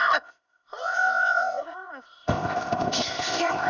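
Battle scene from a film soundtrack: one long high yell that holds and then falls away, followed a moment later by a dense din of clashing and shouting that starts suddenly about two and a half seconds in.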